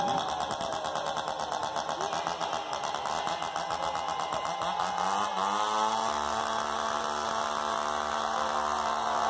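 A two-stroke chainsaw revved into the stage microphone as a solo instrument, the engine firing rapidly and wavering in pitch. About five and a half seconds in it climbs and is held steady at high revs.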